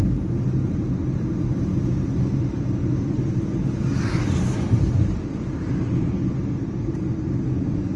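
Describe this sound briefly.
Steady engine and tyre drone heard inside a car cruising on a highway.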